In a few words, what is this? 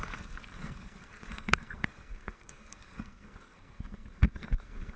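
water splashing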